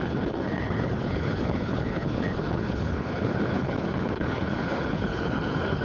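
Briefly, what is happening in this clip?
Steady rush of fast airflow past a hang glider pilot's helmet, picked up by a stereo mic inside the helmet, with faint thin whistling tones riding above it.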